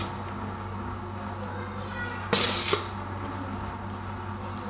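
A metal ladle scraping against a steel cooking pot while boiled rice is spread over a layer of chicken masala: one brief scrape at the start and another of about half a second midway, over a low steady hum.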